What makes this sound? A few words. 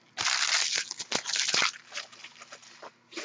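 foil wrapper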